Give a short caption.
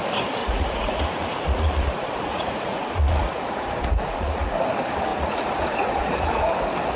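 A muddy river in flood rushing over rapids: a steady, loud roar of running water.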